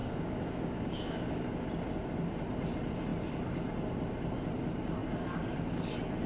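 Duewag BR628 diesel railcar approaching slowly from a distance: a steady low rumble with a faint hum, and a few short high chirps over it.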